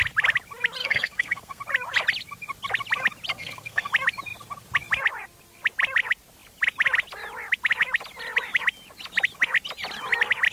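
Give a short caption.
Common quail calling in rapid, dense runs of chattering notes, broken by short pauses in the latter part.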